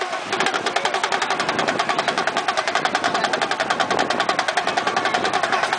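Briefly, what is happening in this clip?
A motor running with a rapid, even pulse.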